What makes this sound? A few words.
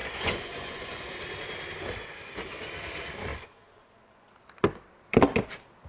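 power drill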